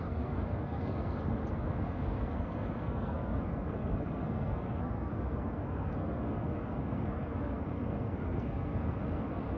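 Steady low outdoor rumble with no distinct events, even in level throughout.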